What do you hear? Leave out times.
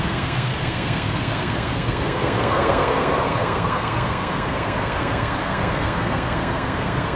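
Automatic car wash machinery running, heard from inside the car's cabin.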